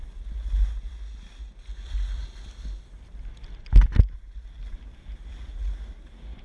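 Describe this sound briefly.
Wind buffeting an action camera's microphone during a downhill ski run, a gusty low rumble, over the hiss of skis sliding on packed snow.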